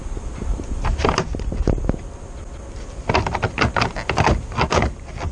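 Handling noise: a string of light knocks and clicks, a few about a second in, then a quicker run of them from about three to four and a half seconds in.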